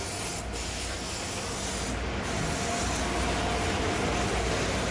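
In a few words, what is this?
spray hose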